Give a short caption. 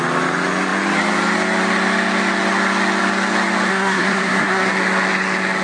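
Paramotor engine and propeller run up from idle to full power.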